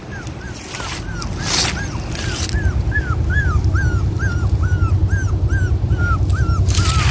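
Pomeranian puppy whimpering in short, high, arching cries, about three a second, without pause. A low rumble builds underneath from about three seconds in.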